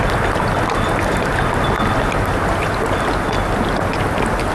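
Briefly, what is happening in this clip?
Calm sea lapping gently on a gravelly beach: a steady, soft wash of small waves with many small splashes and ticks scattered through it.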